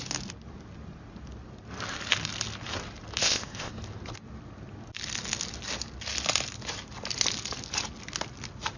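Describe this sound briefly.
Slime being pressed and kneaded by hand, crackling and popping in bursts of dense small clicks. After a brief cut, blue slime squeezed and pulled between two sponge blocks crackles in short bursts.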